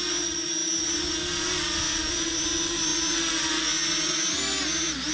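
Small quadcopter drone hovering close by, its propellers giving a steady whine with a high overtone. Near the end the pitch wavers as the drone is lowered onto an outstretched hand for a hand landing.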